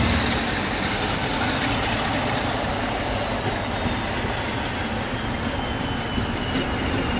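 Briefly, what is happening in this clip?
Diesel locomotive approaching and running past hauling passenger coaches: steady engine and wheel-on-rail noise.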